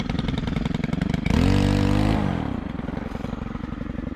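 Stihl brushcutter with a saw blade, its engine running low, then revved up for about a second about one and a half seconds in before it falls back to a lower speed.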